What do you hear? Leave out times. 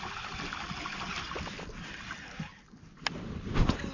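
Water trickling and gurgling with small splashes.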